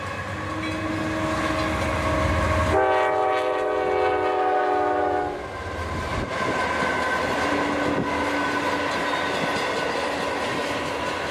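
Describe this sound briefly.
CSX double-stack intermodal freight train passing.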